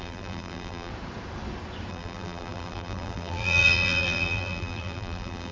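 A railway locomotive's air horn sounds once, a bright, high, buzzy note lasting about a second, over a low steady hum.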